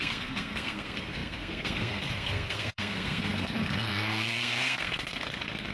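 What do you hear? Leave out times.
Mitsubishi Lancer Evo IX rally car's turbocharged four-cylinder engine accelerating hard, its pitch climbing and dropping back at each upshift. It repeats over several passes.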